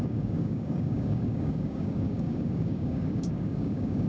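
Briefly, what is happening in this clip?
Steady cabin noise inside an Airbus A321 in flight during the climb after takeoff: a loud, even rumble of the jet engines and airflow, deepest in the low end, with a faint steady hum.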